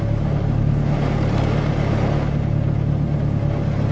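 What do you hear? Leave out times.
Steady rain falling, an even hiss.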